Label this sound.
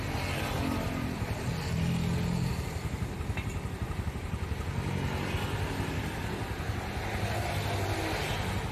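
motor vehicle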